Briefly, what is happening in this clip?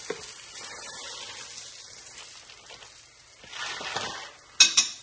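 Uncooked rice pouring from a plastic bag into a stainless steel pan of hot oil and onion, grains rattling and the pan sizzling softly.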